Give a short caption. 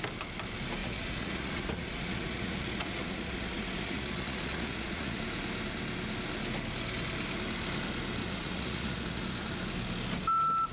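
Case backhoe loader's diesel engine running steadily under hydraulic work as it holds the pole.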